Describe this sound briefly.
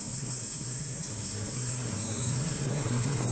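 A steady, high-pitched insect chorus keeps up without a break.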